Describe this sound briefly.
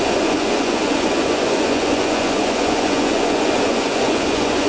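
Steady noise inside a car waiting with its engine running, heard from the cabin.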